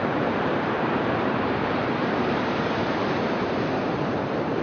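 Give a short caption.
Ocean surf: waves breaking and washing in a continuous rushing noise, surging and easing.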